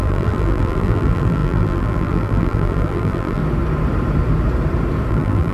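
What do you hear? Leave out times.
Car cabin drone while driving: a steady, loud low hum of engine and road noise.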